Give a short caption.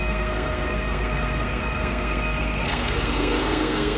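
Benchtop lathe motor running with a steady whine while a hand-held turning gouge cuts the spinning cast-acrylic blank.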